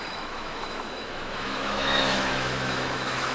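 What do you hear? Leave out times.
City street traffic: motor vehicles passing one after another.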